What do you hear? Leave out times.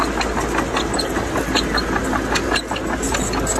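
Diesel engine of heavy earthmoving machinery running steadily.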